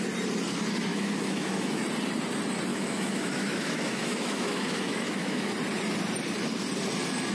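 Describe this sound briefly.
Busy road traffic: motorcycle, car and truck engines running and passing in a steady, continuous din.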